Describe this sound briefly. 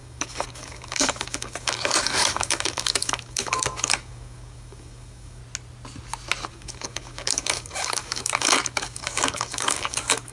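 Clear plastic blister tray of an action-figure package crackling and clicking in irregular bursts as it is handled.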